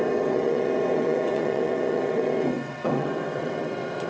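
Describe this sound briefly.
Mattison surface grinder running, its motors giving a steady whine of several tones.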